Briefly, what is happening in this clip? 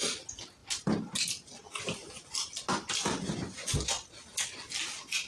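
Several people chewing and smacking their lips while eating sticky rice, fried boiled eggs and starfruit salad by hand. The result is a steady run of irregular, sharp mouth clicks and smacks.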